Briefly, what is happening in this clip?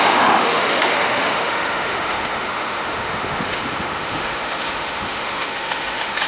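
City traffic at an intersection.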